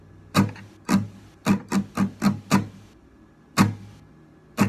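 Acoustic guitar strummed with the strings muted, so each stroke is a short, dull chuck with no chord ringing. About nine strokes in an uneven strum pattern: two single strokes, a quick run of five, then two more.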